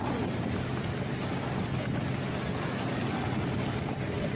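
A fishing boat's engine running steadily at idle, a continuous low hum under a wash of noise.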